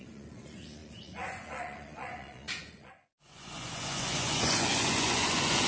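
A few faint dog barks, then after a sudden cut a Tata heavy truck's engine running with a steady low hum under the rush of water splashing as the truck drives through floodwater, growing louder.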